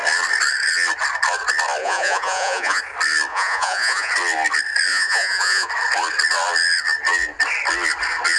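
An indistinct voice talking continuously over a steady high-pitched tone.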